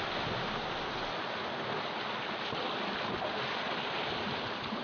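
Steady rushing of whitewater rapids around an open canoe running them, with one faint knock about three seconds in.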